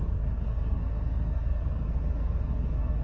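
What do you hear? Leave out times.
Mahindra Thar's 2.2-litre four-cylinder turbo-diesel idling at a standstill, a steady low rumble heard from inside the cabin.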